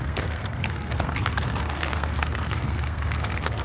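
Light rain pattering close by as many small, irregular ticks, over a low steady rumble.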